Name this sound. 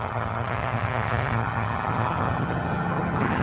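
vehicle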